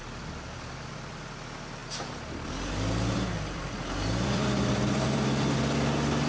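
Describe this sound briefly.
Diesel engine of a military TRAM wheeled loader revving up under load and dropping back, over and over, as the loader pushes earth with its front blade.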